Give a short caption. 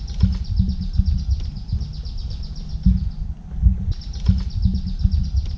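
A calling animal gives a high, fast-pulsing trill in two long spells.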